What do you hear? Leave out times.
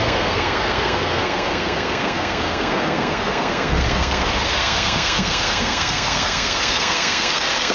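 Collapse of a World Trade Center tower as its debris and dust cloud sweeps over the microphone.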